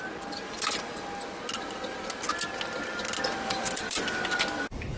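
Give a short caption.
Scattered metallic clicks and clinks of a socket wrench and loosened bearing-cap bolts on a differential housing, as the crown wheel carrier is freed.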